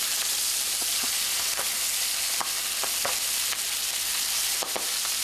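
Bone-in chicken pieces sizzling in hot oil over high heat in a cast-iron pot, a steady hiss. A few short knocks and taps sound as onion wedges are dropped in among the chicken.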